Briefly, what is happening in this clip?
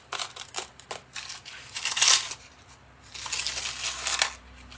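Hands rustling and crinkling in irregular bursts while picking out broken glass crystal pieces and setting them on a resin-coated canvas, with small clicks of glass in between.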